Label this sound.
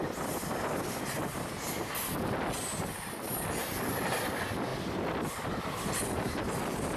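freight train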